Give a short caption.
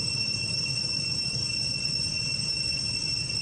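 Cicadas holding one high, unbroken whine, over a steady low rumble.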